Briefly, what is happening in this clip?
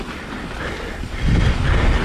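Pivot Firebird enduro mountain bike descending a dirt trail, heard from a helmet chin-mounted camera: tyres rumbling over the ground, wind buffeting the microphone, and frequent knocks and rattles from the bike over bumps.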